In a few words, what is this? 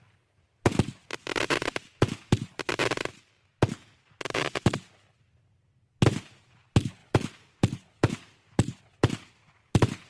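firework cake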